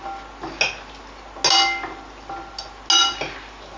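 Salad servers tossing dressed salad in a large ceramic bowl, clinking against its side: a faint clink near the start, then two sharper clinks about a second and a half and three seconds in, each leaving a brief ringing tone from the bowl.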